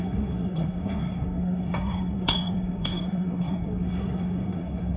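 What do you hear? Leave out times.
A metal fork clinking and scraping against a ceramic plate in scattered light taps as the last spaghetti is gathered, over a steady low hum.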